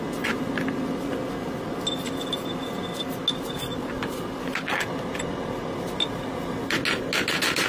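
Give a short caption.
Steel workpieces handled and scraped by hand: scattered clicks and light knocks.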